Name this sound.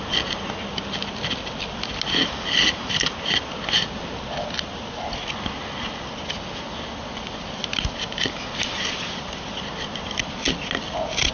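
bird, carving knife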